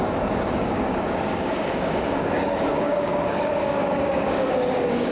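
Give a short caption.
SEPTA subway train pulling into an underground station, its running noise growing louder as it arrives. A whine falls steadily in pitch as it slows, a few brief high-pitched squeals or hisses break in, and a steady low hum sets in as it comes to a stand.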